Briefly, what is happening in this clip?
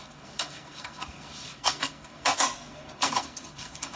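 Irregular metallic clicks and taps as nuts are fitted by hand onto the bolts of the sheet-metal front cover of a clay target trap machine.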